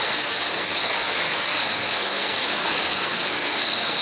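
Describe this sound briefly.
Steady, loud machinery noise of a working billet continuous casting plant: an unbroken hiss-like roar with several faint high whines held on top, unchanging throughout.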